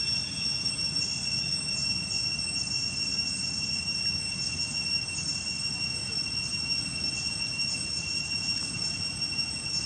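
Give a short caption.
Insects droning.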